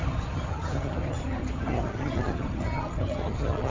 Poznan, Sobieskiego housing complex - marketplace
(binarual recording) walking along a small marketplace. a rather small corridor made of two rows of small shops on both sides. not to many customers on a weekday. starting in a baker's shop, ending on a noisy street. (roland r-07 + luhd PM-01 bins)